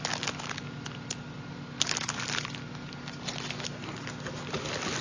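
Rod sleeves and their packaging crinkling and rustling as they are handled and unpacked, with a louder spell of crinkling about two seconds in.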